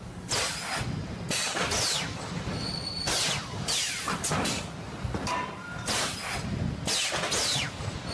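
3D wire mesh panel welding machine working, giving a loud burst of hissing noise about once a second at uneven spacing, several bursts ending in a falling whistle.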